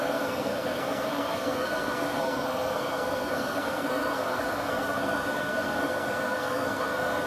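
Professional dog grooming dryer blowing steadily: a constant rush of air with a steady whine.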